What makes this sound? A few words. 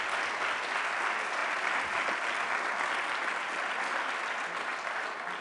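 audience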